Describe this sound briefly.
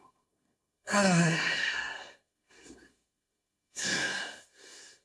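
A man breathing hard right after a maximal bench press set: about six loud, gasping exhalations with short pauses between them, one of them voiced as a long sigh that falls in pitch.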